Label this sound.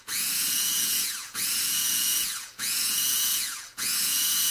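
food processor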